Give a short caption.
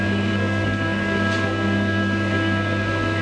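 Traction elevator running in its shaft, heard from inside the moving car: a steady hum of machinery with several held tones.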